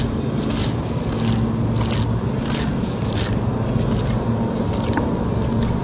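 A KastKing MegaJaws baitcasting reel being cranked to bring in the line, with a rhythmic scratchy stroke about one and a half times a second. A steady low hum runs underneath.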